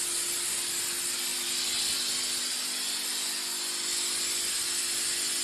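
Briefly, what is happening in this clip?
Electric steam car-washing machine running, giving off a loud, steady hiss of steam over a faint steady machine hum.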